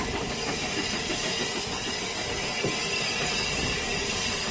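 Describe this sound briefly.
Narrow-gauge steam locomotive hauling a train, heard from a coach behind it: a steady rumble and clatter of the wheels on the rails.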